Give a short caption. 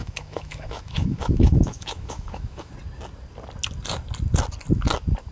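A person chewing crunchy raw vegetables: a run of crisp crunches heard close up on a clip-on microphone.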